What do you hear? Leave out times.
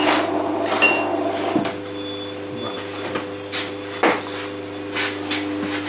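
Refrigerator compressor, rigged as a homemade air compressor, running with a steady hum, while several sharp clinks and taps sound over it.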